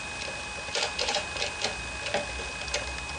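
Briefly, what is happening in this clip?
Setting levers of a Muldivo Mentor pinwheel mechanical calculator being slid to set digits, each clicking into its detent: a string of irregular small clicks.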